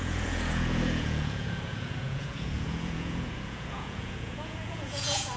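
Low rumble of a motor vehicle engine running close by, loudest in the first second and again around two to three seconds in, with voices toward the end.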